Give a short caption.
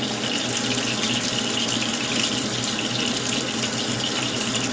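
Fish deep-frying in hot oil: a steady sizzle with fine crackling throughout.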